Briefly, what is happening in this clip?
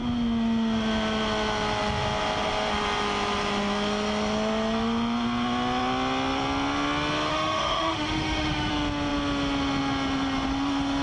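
Suzuki GSX-R1000 K8's inline-four engine heard from on board at speed, its pitch rising and falling with the throttle.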